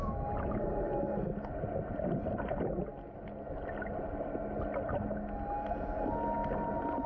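Underwater sound picked up by a GoPro while snorkeling: a muffled rumble with scattered clicks and a steady low hum, over which a higher humming tone changes pitch twice.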